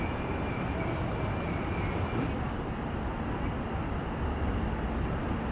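Steady city street noise: a low rumble of passing traffic.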